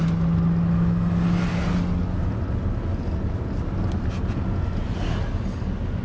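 Car driving on a dirt road, heard from inside the cabin: the engine runs with a steady low hum that eases off about two seconds in, over continuous tyre and road noise.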